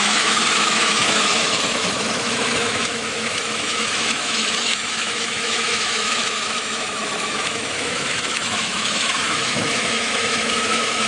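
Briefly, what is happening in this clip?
24-volt Power Wheels ride-on toy Jeep running, its electric drive motors and gearboxes whining with a pitch that wavers, over the hiss of hard plastic wheels rolling on asphalt.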